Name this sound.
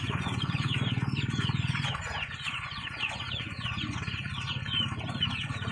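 birds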